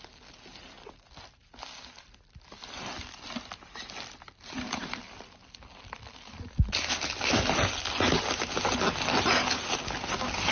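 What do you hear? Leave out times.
Bubble wrap and plastic packing crinkling and rustling as hands dig through a styrofoam cooler box, in irregular crackles.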